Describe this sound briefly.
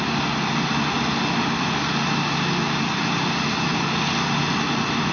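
New Holland CX8080 combine harvester running steadily while cutting winter oats: a continuous engine drone with steady high whining tones over it.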